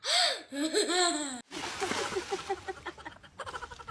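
A child laughing hard, with a sharp gasp of breath between bouts of laughter, for about two seconds; then the sound cuts abruptly to a steady hissing noise.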